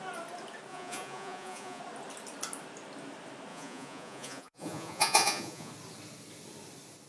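Hands swishing chopped vegetables in a steel bowl of water, with faint sloshing and dripping. A few clinks of the steel bowl come about five seconds in, as it is handled.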